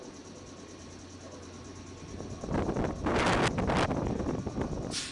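A 115-series electric train standing at the platform hums steadily. About two and a half seconds in, a loud rushing noise swells for roughly two seconds and ends in a short, sharp hiss.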